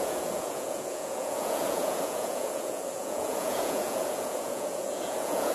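Air rowing machine's fan flywheel whooshing steadily as it is rowed at an all-out sprint.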